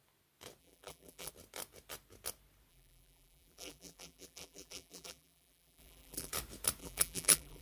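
A fingertip scratching in quick short strokes across the knurled metal grips of mechanical pencils: first the Rotring 800's finer, deeper knurling, then from about four seconds the Graphgear 1000's grip with rubber ovals. Faint, with two runs of strokes and a louder run near the end.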